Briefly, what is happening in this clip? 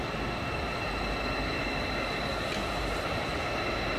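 KTX-EUM electric high-speed train pulling into a station platform.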